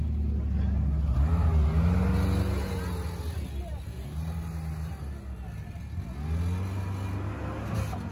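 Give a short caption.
UAZ off-road vehicle's engine revving up and down over and over as it works through deep mud, with people's voices over it.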